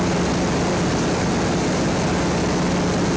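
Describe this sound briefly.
PE plastic film washing line running: a loud, steady mechanical drone with a steady low hum and no breaks.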